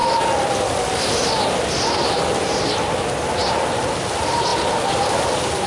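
Outdoor field ambience: scattered short bird chirps over a steady hiss, with a faint wavering tone underneath.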